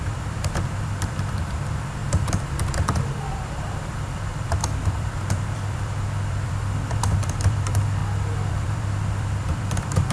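Typing on a computer keyboard: irregular, sharp key clicks, over a steady low hum.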